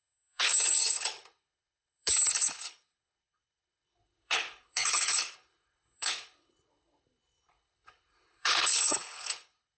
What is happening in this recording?
Sound effects > Objects / House appliances
OBJCoin Large, Drop, Spin Nicholas Judy TDC
A large coin dropping and spinning.